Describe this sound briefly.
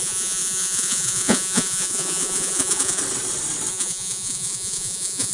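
Automated LEGO loom running: a steady whir from its small electric motors and plastic gearing.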